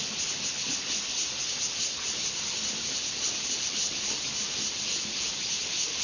港口村, Fengbin Township - Cicadas and Stream
Cicadas sound, Stream, Traffic Sound
Zoom H2n MS +XY